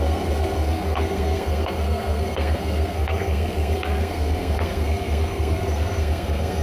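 Diesel train engine idling with a steady low throb. Six sharp ticks come at even intervals of about two-thirds of a second through the middle.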